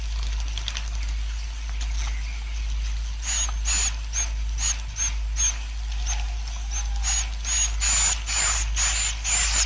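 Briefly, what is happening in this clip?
Swiftlet colony roosting call ('suara inap'), the lure sound played to draw swiftlets in to roost. It starts as a hissy twittering.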